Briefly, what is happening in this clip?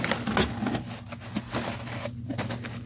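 Rubber gas mask and its straps being handled right against the phone: irregular rustling and scraping in long bursts, with a few sharp knocks.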